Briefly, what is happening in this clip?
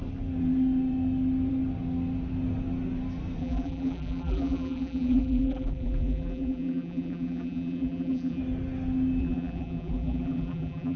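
Volvo excavator running steadily under load, heard from inside its cab while digging sand and swinging loads to a dump truck. A constant engine hum, with whines that rise and fall a few times as the boom and bucket move.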